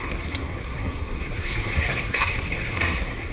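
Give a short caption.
Water sloshing and splashing around an action camera at the sea surface, with wind noise on the microphone.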